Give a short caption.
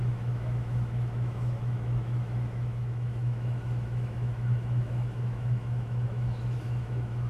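A cruising boat's engine running steadily underway, heard on board as a loud, low pulsing drone.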